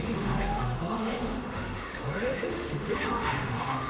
Poitiers, Central Place - Carnival, Tombola
Small town carnival in preperation